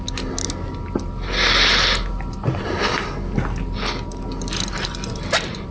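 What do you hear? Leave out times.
Handling noise.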